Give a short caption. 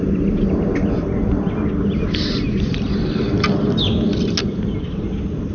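Outdoor ambience: a steady low rumble.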